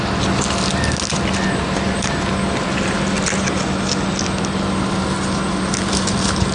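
Scattered light clicks and taps from hands-on handling work, with a sharp double click about a second in, over a steady low hum.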